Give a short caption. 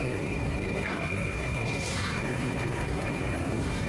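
Steady din of foundry machinery with a constant high whine, and a few short strikes as moulding sand is hand-rammed into an iron mould flask with a steel rammer bar.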